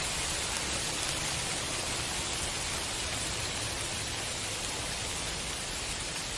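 Steady rainfall, an even hiss with a low rumble beneath it.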